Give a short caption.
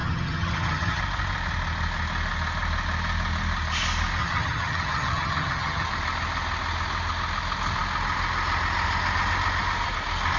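Heavy military off-road truck's engine running under load as it crawls along a rough forest track.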